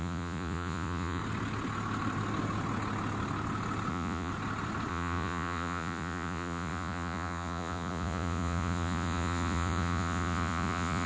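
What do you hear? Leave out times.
New Holland TM165 tractor's diesel engine idling steadily.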